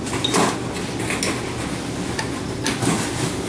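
A few scattered small clicks and taps of wire spade connectors being handled and pushed onto the terminals of a glass-top range's radiant heating element, the clearest about half a second in.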